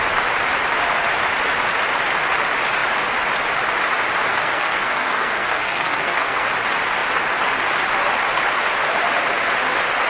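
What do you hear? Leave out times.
Large concert audience applauding, a dense, steady clapping that begins as the orchestra's final chord stops and eases off slightly over the half minute.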